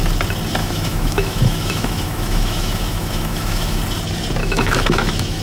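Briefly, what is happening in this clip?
Metal trimming tool scraping the clay foot of an upturned bowl turning on a potter's wheel, with clay shavings peeling off and dropping, over the steady hum of the wheel's motor. A few sharper clicks stand out.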